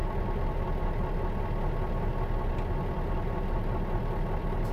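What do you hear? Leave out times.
Diesel engine of a 2002 Mitsubishi Fuso Aero Bus KL-MS86MP idling steadily.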